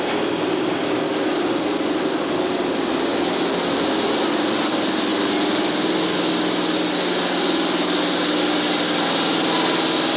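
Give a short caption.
Steady machinery hum and rumble of electric suburban trains (HÉV multiple units) standing at an underground platform, with a few held low tones.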